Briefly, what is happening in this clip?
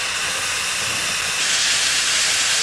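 East Broad Top No. 14 steam locomotive hissing steam as it moves slowly, steam venting from its cylinder cocks.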